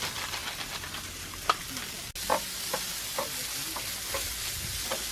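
Sesame-oil chicken fried rice sizzling in a hinged double-sided frying pan. A wooden spatula scrapes and taps the pan as the rice is stirred, about every half second.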